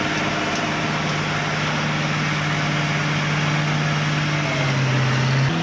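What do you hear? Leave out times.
Heavy diesel engines of chip-seal road equipment running steadily at a constant speed.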